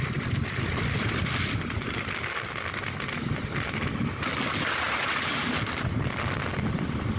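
Wind buffeting the microphone over the low rumble of a moving vehicle, with a louder rush of air about four seconds in.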